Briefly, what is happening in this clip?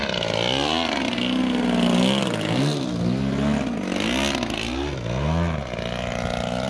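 Radio-control 3D aerobatic plane's engine and propeller, its note rising and falling again and again as the throttle and passes change.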